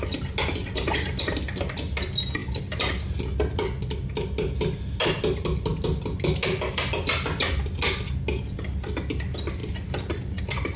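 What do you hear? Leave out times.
A fork beating eggs in a glass jug.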